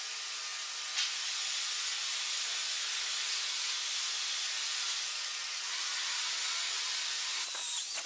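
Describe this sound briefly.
Makita 18V cordless drill boring holes into a wooden block.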